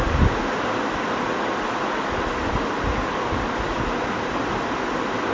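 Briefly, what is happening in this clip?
Steady background hiss from the recording microphone.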